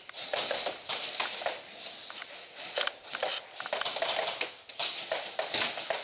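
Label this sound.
airsoft gun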